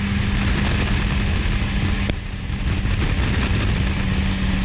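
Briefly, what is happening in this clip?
Gyroplane engine and propeller droning at a steady pitch in flight, heard from the cockpit.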